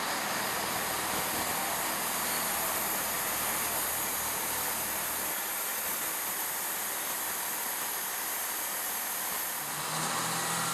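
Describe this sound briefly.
Chiltern Railways diesel multiple unit running at the platform, its underfloor diesel engines giving a steady low hum.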